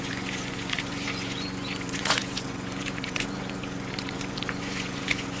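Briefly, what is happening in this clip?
Small electric motor of a miniature sand-screening machine running steadily, driving a crank that shakes a wire-mesh sieve, with a light rattle of black beans and sand on the mesh.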